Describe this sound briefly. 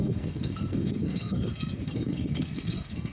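Water buffalo grazing close by: a dense, uneven run of low crunching and tearing as they crop rice stubble, louder in stretches, with a faint thin tone coming and going above it.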